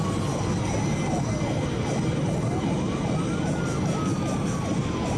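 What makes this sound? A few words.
siren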